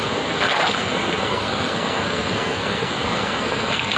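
Water sloshing and splashing as a person wades chest-deep in a stream and sweeps his hands through it, over a steady rush of stream noise. A louder splash comes under a second in, and a few small splashes near the end.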